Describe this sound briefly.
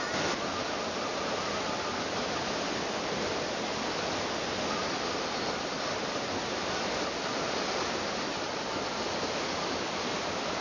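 Steady rushing of a shallow stream flowing over rock, an even wash of water noise.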